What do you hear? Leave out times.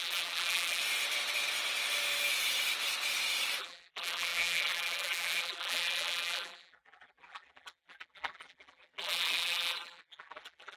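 Angle grinder cutting steel, throwing sparks.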